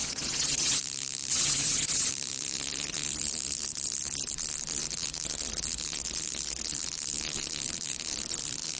The sound of a fly upside down, sort of dying on my kitchen table. Recorded by me on a Tascam DR-05.
die, dies, flies, fly, meurre, mourir, wing